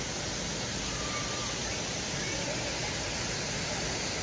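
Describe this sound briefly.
Steady rush of running water from water-park slides.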